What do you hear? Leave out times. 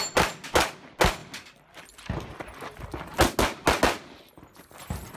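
Semi-automatic pistol fired rapidly in a USPSA stage.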